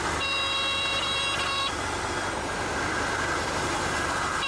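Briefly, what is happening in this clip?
Light aircraft cabin noise during landing and rollout.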